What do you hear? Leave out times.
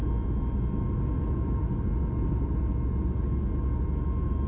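Cabin noise inside a Boeing 737 MAX 8 with its CFM LEAP-1B jet engines running: a steady, loud low rumble of engine and airflow with a constant mid-pitched whine over it, holding even throughout.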